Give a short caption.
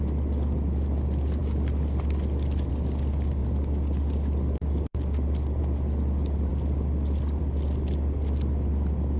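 Truck driving at highway speed: a steady low drone of engine and road noise, unchanging.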